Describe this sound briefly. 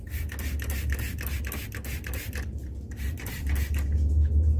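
Mountain bike's rear freehub ratcheting in fast, even clicks as the pedal is turned backward by hand, running the chain over the cassette; the clicking stops and starts a few times.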